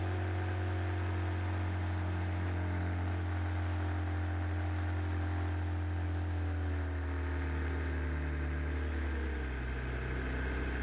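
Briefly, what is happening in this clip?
Evolution 7-77 seven-cylinder radial petrol engine of a large RC Ag-Cat running in flight, heard close from an onboard camera.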